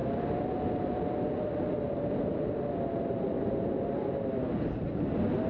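Loud, steady wind rush from the air of a tandem paraglider's flight buffeting the camera microphone, with a faint wavering whistle.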